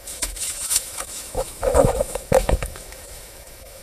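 Gloved hands handling a plastic glow plug harness in an engine bay: small clicks and rustling, with one sharp knock about two and a half seconds in.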